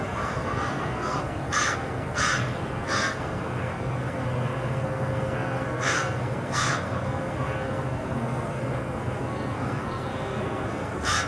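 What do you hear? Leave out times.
Crows cawing in short series of two to four calls, repeated several times, over the steady low rumble of a CN double-stack container freight train rolling past.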